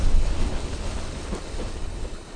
hupperdange, church, bells
The church bells of Hupperdange. First the 12:00 o'clock hour bell.
Recorded on a windy summer day in the church garden. At the end a car passing by on the nearby road.
Hupperdange, Kirche, Glocken
Die Kirchenglocken von Hupperdange. Zunächst die 12-Uhr-Glocke. Aufgenommen an einem windigen Sommertag im Kirchengarten. Am Ende fährt ein Auto auf der nahen Straße vorbei.
Hupperdange, église, cloches
Les cloches de l’église d’Hupperdange. Tout d’abord le carillon de 12h00. Enregistré pendant un jour d’été venteux dans le jardin de l’église. A la fin, une voiture qui passe sur une route proche.